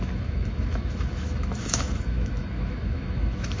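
Small plastic clicks and rustles as fingers work at the stiff top opening of a clear plastic binder pouch that won't open easily, one click a little sharper about two seconds in.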